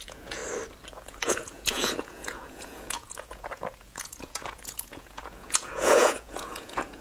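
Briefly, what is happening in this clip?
Close-miked eating of slippery, gelatinous food.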